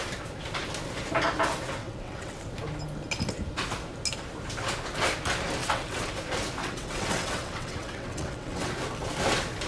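Light clicks, taps and rustling of hands handling a racing drone's wires and flight-controller stack on a silicone work mat.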